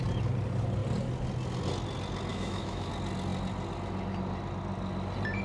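A ship's heavy engine running with a steady low drone, its low note shifting slightly about one and a half seconds in. A faint high steady whine sits over it from about one and a half seconds in until near the end.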